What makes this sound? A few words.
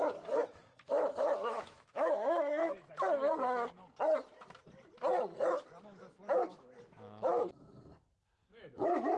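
dog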